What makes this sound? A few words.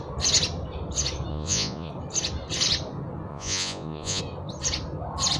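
sparrow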